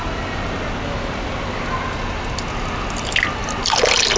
koishikawa korakuen gardens, tokyo - shishi-odoshi
bamboo tubes, water flow, garden closed